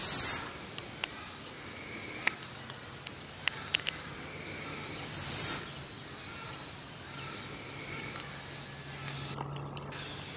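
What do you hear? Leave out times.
Insects trilling in fast, even pulses.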